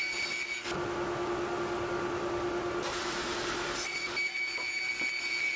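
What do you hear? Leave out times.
Bandsaw running with a steady hum as its blade cuts a circle out of an MDF panel turned on a pivot jig.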